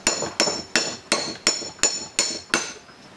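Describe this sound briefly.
Hammer striking a chisel inside the steel casing of a burnt-out electric water-pump motor.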